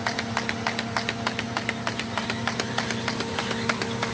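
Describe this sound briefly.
Baum 714XLT air-feed paper folder starting up and running.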